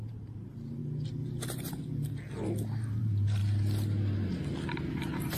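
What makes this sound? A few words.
car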